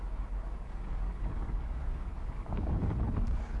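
Steady low road and wind rumble inside the cabin of a moving 2015 Volkswagen Jetta with its sunroof partly open, swelling briefly a little before the end.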